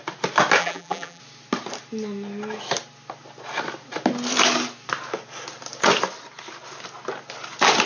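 Packing tape on a cardboard box being cut with a knife and pulled off, with crackling, scraping and clicks of tape and cardboard, and two sharp knocks, about six seconds in and near the end. A short hum from the person working breaks in twice.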